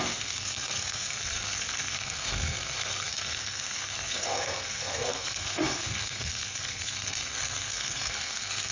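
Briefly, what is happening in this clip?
Sliced stinkhorn eggs sizzling steadily in a frying pan, with a few sharp knocks of a spatula against the pan.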